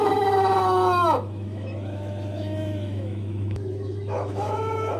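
Pelung rooster finishing a long, drawn-out crow: the held note drops in pitch and breaks off about one and a half seconds in. A shorter, fainter call follows near the end, over a steady low hum.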